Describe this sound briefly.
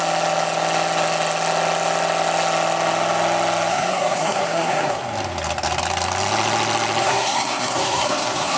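An engine running at a steady speed.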